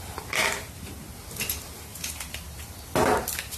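Hands handling a clear plastic rod cap and a telescopic fishing rod over a wooden table: two louder knocks or clatters, about half a second and two and a half seconds in, with a few light clicks between.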